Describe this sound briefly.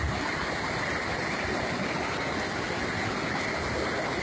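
Floodwater rushing in a steady, turbulent flow across and over a railway track.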